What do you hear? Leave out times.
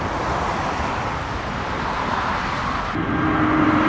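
Jet airliner engines running.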